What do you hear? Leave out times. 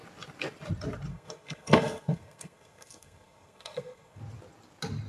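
Scattered small clicks and taps of wiring work: a copper wire being set into the terminals of an energy meter and breaker, and a screwdriver working the terminal screws.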